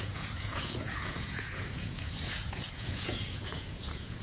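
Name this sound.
leaves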